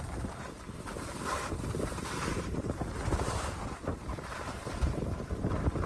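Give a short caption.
Wind buffeting the microphone of a camera moving fast downhill, mixed with the hiss and scrape of skis and a snowboard sliding over groomed snow. The rushing noise swells and fades unevenly with the turns.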